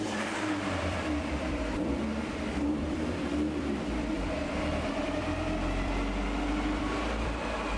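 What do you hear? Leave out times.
Hyundai Genesis Coupe's turbocharged 2.0-litre four-cylinder, fitted with a 20G twin-scroll turbo, running on a chassis dyno. Its pitch climbs and falls several times.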